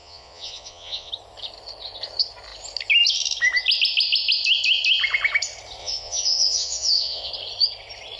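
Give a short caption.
Small birds singing.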